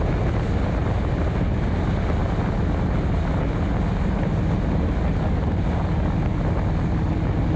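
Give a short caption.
Motorcycle engine running steadily at road speed, with wind rushing past the microphone.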